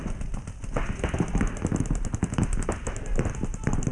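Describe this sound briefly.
Paintball markers firing rapid strings of sharp pops, shots overlapping from more than one gun.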